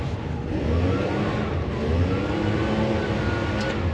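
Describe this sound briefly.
A motor running.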